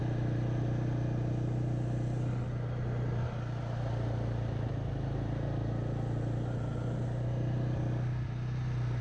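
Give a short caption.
ATV engine running steadily at low speed, its note easing briefly a few times as the throttle is let off and picked up again.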